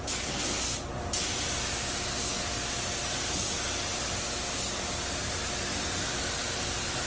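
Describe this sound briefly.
Gravity-feed compressed-air spray gun spraying black primer onto a steel tailgate.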